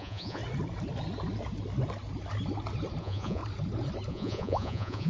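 Pond carp gulping and slurping at the water surface as they feed: a busy, continuous patter of quick wet pops and gurgles, several a second.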